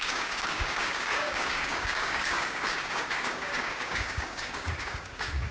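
Audience applauding, many hands clapping together, dying down near the end.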